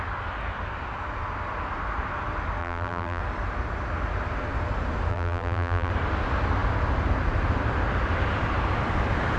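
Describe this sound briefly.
Airbus A320neo's Pratt & Whitney geared turbofan engines running at low power as the airliner rolls along the taxiway.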